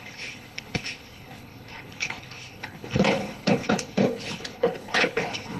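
Sharp plastic clicks and knocks, about eight in quick succession starting about halfway through, as the injector wiring harness and its connectors are unclipped and pulled free on a Toyota 1TR-FE engine.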